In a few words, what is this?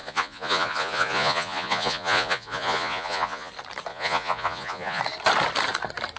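plastic bag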